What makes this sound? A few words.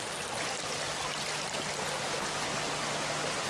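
stream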